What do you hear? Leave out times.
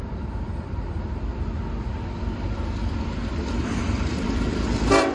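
Two Norfolk Southern diesel locomotives leading a loaded coal train approach and pass, their low engine rumble growing steadily louder.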